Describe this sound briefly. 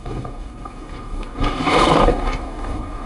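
Handling noises on a workbench as multimeter test leads are moved and set down.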